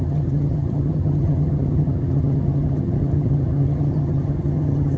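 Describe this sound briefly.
Steady low cabin roar of an Airbus A320 in flight, heard from a seat over the wing: the jet engines and the airflow past the fuselage, even and unchanging.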